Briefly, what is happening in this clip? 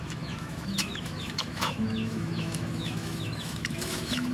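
Chickens calling.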